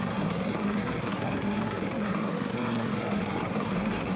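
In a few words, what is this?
lawn tractor engine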